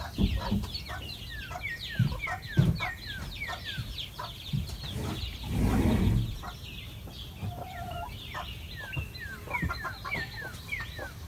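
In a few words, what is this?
chick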